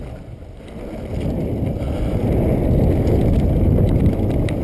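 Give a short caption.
Mountain bike descending a dirt downhill trail at speed: wind rushing over the action camera's microphone together with tyre rumble and rattling of the bike.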